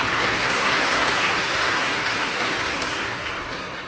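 Audience applauding, an even clapping that slowly dies away toward the end.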